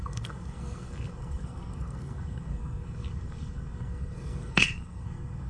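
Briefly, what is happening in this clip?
Hands working in shallow creek water among rocks.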